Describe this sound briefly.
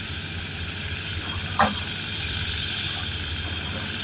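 Sakai road roller's diesel engine running steadily as the roller drives slowly over sand, with a few short knocks and clunks.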